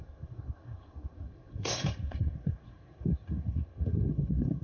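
Ruger 10/22-style BB rifle firing a single shot about two seconds in: one sharp crack with a short ring-out. Low, irregular rumbling runs underneath.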